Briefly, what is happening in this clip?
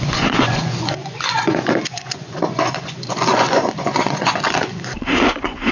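A dog biting and chewing a frozen watermelon-carrot dog treat, a run of irregular crunches as the ice breaks up between its teeth.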